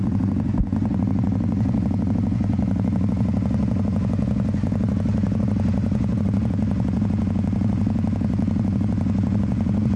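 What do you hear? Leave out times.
2008 Can-Am Spyder Roadster's Rotax V-twin idling steadily through an MBRP carbon-fiber slip-on exhaust.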